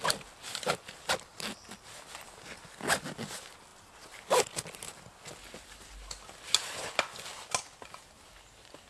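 A backpack being fastened: plastic buckles click and nylon straps and fabric rustle, in a run of short sharp clicks. This is followed by a longer rustle, then footsteps on the forest floor near the end.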